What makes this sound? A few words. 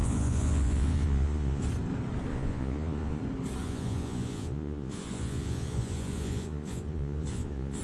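spray can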